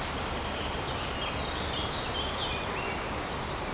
burg/wupper, burger höhe: evangelischer friedhof - the city, the country & me: protestant cemetery
windy afternoon, wind rustling through leaves, traffic noise of L 407
the city, the country & me: june 18, 2011
Solingen, Germany, 18 June, 13:35